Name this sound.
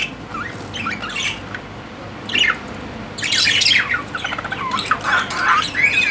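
budgerigar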